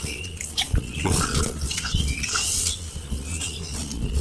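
Hereford-Berkshire cross piglets grunting and snuffling, with one louder grunt a little over a second in.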